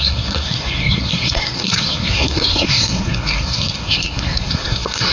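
A beagle puppy and a small white dog playing together on grass: a few scattered sharp taps and rustles from their scuffling, the loudest about one and a half seconds in.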